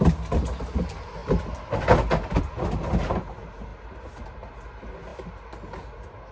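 A quick run of knocks, clatters and rustling, as things are handled and set down, for about three and a half seconds, then quiet work noise.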